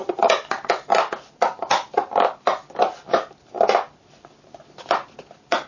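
Handling of a 3D-printed plastic controller case: a quick run of small clicks and knocks as the case is gripped and turned over, then a few sparser taps.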